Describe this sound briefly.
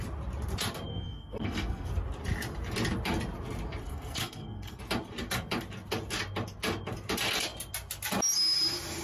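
A hand pop rivet gun being squeezed to set pop rivets through aluminum angle, with sharp pops as the mandrels snap and clinks of the metal being handled, about a dozen in all.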